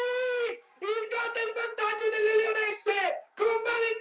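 A football commentator's drawn-out goal call: one voice shouting long, held syllables at a high steady pitch, several times over with short breaths between.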